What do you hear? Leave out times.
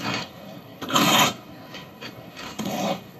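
Steel brick trowel scraping and slicing through mortar on a board and on brick, in short scrapes broken by sharp clicks and taps of the blade against brick, as mortar is picked up, a brick is buttered and the joints are trimmed.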